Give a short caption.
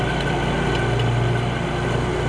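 Scag Cheetah 52-inch zero-turn mower's engine running steadily while it mows grass, the drone holding an even level.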